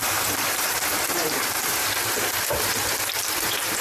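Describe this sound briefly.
Eggplant slices frying in hot oil in a pan: a steady crackling sizzle with many small pops.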